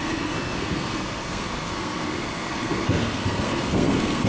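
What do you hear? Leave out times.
Muffled hoofbeats of a Welsh pony cantering and jumping on soft indoor arena footing, over a steady hiss and hum of camcorder background noise.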